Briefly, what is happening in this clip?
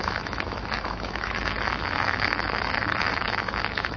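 Rain falling steadily, a dense patter of drops.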